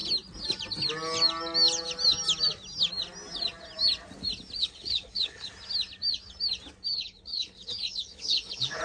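A group of baby chicks peeping constantly: shrill, short, falling chirps, several a second, overlapping without a break.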